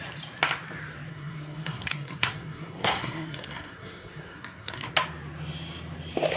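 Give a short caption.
Dry, crumbly potting soil crunching and rustling in scattered short bursts as it is added to and handled in a coconut-shell pot, over a steady low hum.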